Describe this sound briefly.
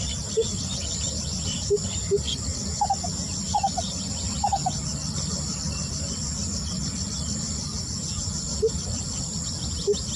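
Lesser coucal calling.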